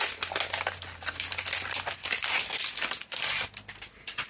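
Foil wrappers of Lorcana trading-card booster packs crinkling and crackling as they are pulled open by hand, loudest at the start and thinning out over the last second or so.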